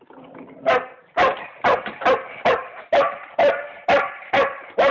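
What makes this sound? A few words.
dog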